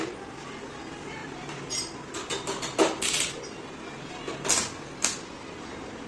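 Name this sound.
metal parts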